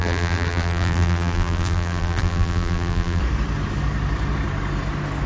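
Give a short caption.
A motor vehicle engine idling steadily, a low even hum, over a wash of road traffic, with a few faint light ticks.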